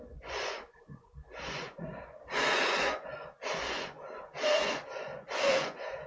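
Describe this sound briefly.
A person slurping thin instant ramen noodles up from chopsticks.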